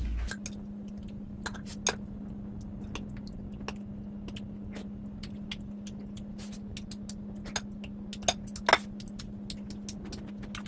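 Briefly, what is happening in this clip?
Scattered light clicks and ticks of chopsticks and a spoon against bowls and plates during a meal, with a steady low hum underneath.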